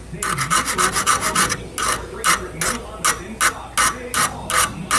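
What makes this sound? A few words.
metal file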